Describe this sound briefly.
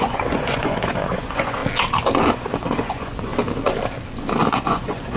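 Fried chicken being bitten and chewed, meat pulled off the bone: faint, irregular crunches and wet mouth clicks.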